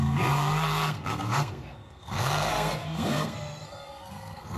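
Monster truck engines revving in repeated blips, the pitch climbing and falling about four times over a steady engine drone.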